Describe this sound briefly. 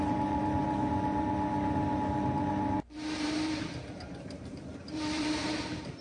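A slip-ring induction motor and its resistor-bank contactor panel in operation, giving a steady electrical hum with a low tone and several overtones.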